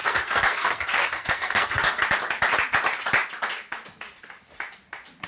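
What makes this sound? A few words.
applause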